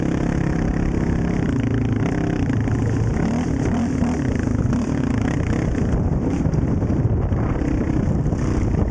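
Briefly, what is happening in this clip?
Honda TRX700XX quad's single-cylinder engine running under throttle, heard from on board while riding a dirt trail.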